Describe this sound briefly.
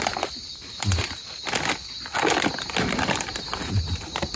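Irregular crinkling and rustling handling noises, with scattered small clicks, over a steady high buzz of night insects.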